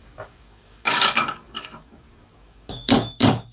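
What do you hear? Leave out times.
A steel hammer striking a small flat steel plate that rests on a wooden block.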